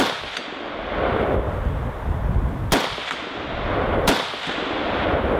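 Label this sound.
rifle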